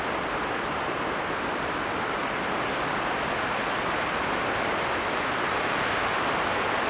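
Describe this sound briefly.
Steady, even rushing of open-air water and wind noise, with no distinct engine note or other events.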